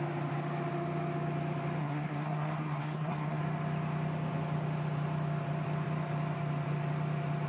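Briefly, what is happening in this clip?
Turbocharged Chevy Bowtie-block engine in a 1992 GMC Typhoon idling steadily, with a thin constant whine over the low drone.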